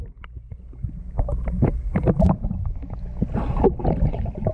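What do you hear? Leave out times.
Muffled underwater sound from a camera submerged in a swimming pool: low rumbling with irregular bubbling and splashing clicks.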